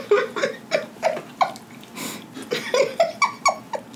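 A woman laughing in two runs of short, quick bursts, with a brief pause between them.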